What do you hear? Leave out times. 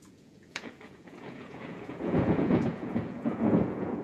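Thunder. A low rumble.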